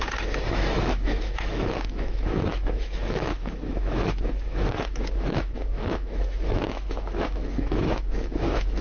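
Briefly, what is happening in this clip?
Shaved ice crunching: gloved fingers dig and squeeze into a mound of shaved ice, and a mouth bites and chews it. The result is a dense, irregular run of crisp crunches and crackles, picked up close by a clip-on microphone.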